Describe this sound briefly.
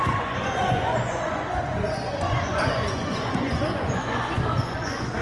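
A basketball bouncing on a hardwood gym floor during a game, with a steady mix of players' and spectators' voices in the large, echoing hall.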